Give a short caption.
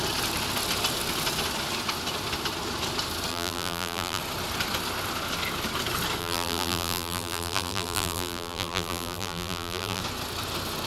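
Ride-on miniature railway train running along its track: a steady low mechanical hum with the wheels clicking now and then over the rail joints.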